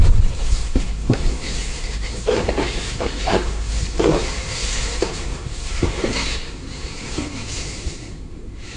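A sharp thump just after the start, then scattered light knocks and rustling over a low steady hum.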